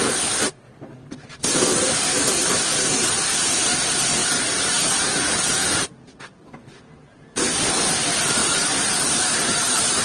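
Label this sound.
spray gun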